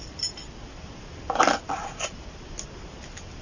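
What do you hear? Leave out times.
A few faint clicks and rustles of hands handling a Yuma safety razor and its blade while loading it, against near silence.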